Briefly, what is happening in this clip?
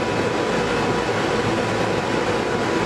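Jet aircraft turbines running: a steady loud rush with a high steady whine.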